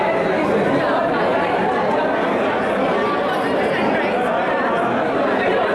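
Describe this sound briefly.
Crowd chatter: many voices talking over one another in a large, busy hall.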